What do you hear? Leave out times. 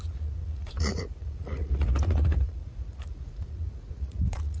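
Small dog licking and smacking its lips close to the microphone: a run of short, wet mouth clicks over a low steady rumble.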